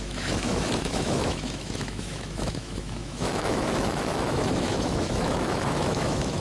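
Dry paper and leaf litter rustling and crackling as a man shifts under it and pushes it off himself. It comes in two long spells, and the second, louder one starts suddenly about three and a half seconds in.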